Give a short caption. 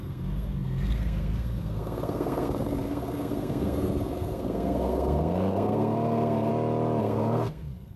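Nissan Patrol K160's engine running steadily under load.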